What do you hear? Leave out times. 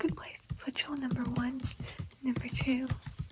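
A woman talking quietly, with clicks of laptop keys being typed on.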